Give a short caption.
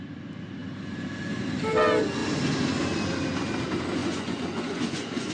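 Amtrak GE P42DC diesel locomotive leading a passenger train past at speed: it builds up as it approaches.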